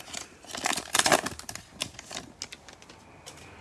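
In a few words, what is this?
foil wrapper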